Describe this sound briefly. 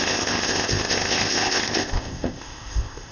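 KTM enduro dirt bike's engine idling with a steady, even beat.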